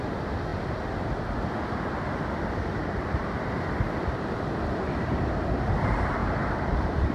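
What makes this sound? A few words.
surf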